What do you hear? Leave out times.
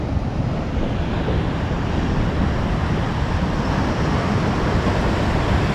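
Wind on the microphone over the steady wash of sea surf against rocks, a low rumble under a broad hiss that slowly builds.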